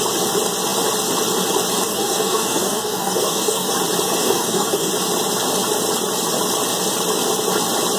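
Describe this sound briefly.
Window air conditioner running: a steady mechanical hum with fan noise, unchanging throughout.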